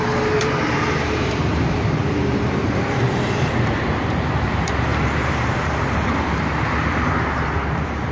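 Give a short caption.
Steady road traffic, swelling and fading as vehicles pass, with a few faint clicks over it.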